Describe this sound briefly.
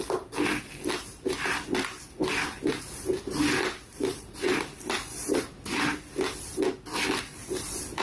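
Raw basmati rice grains being chewed and crunched close to the microphone.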